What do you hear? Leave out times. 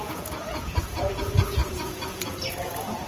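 Chickens clucking, with two louder, higher calls.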